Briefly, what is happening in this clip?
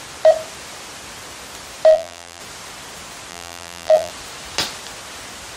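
Garmin dēzl 760 LMT sat-nav giving its short key-press beeps as its touchscreen menu buttons are tapped: four brief mid-pitched beeps at uneven intervals.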